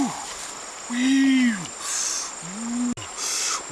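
A man's wordless exclamations, four short 'ooh'-like calls that rise and fall in pitch, the second the longest and loudest, with two brief hissing noises between them.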